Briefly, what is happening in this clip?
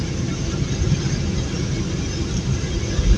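Steady low rumble of road and engine noise inside a truck's cab at highway speed, about 67 mph.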